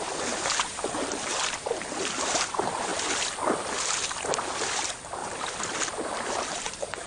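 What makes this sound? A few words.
wading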